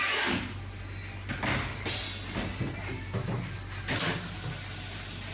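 Lipovak gas-flush vacuum chamber packaging machine running its cycle with the lid down: a steady low hum, a burst of air hissing right at the start, a couple of shorter hisses, and a sharp clack about four seconds in.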